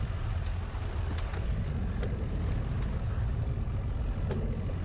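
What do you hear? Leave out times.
Steady wind buffeting the microphone over a fishing boat's motor running low and even, with choppy water around the hull.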